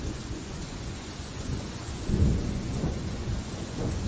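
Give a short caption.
Steady rain with rolling thunder.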